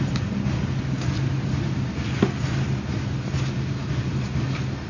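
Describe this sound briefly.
Steel spoon stirring gram flour into a thick batter in a stainless steel bowl.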